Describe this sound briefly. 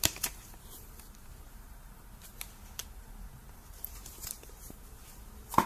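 Pages of a small paper user manual being turned and handled: soft rustling and a few light clicks.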